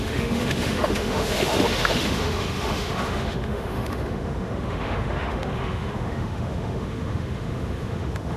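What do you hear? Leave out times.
A North American beaver slips off the shoreline rocks into the river with a leafy branch in its mouth.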